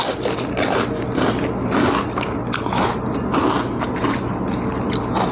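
Close-miked chewing of a mouthful of pecel rice eaten by hand, with irregular crunching from crumbled krupuk crackers.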